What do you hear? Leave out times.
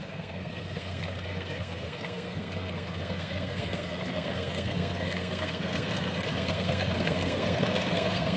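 Kubota DC-70 Plus rice combine harvester working in the crop: its diesel engine and threshing machinery run with a steady hum.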